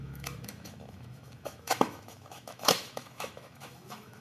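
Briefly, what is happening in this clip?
Small white cardboard box being opened by hand: quiet paper-and-card handling with a few sharp clicks.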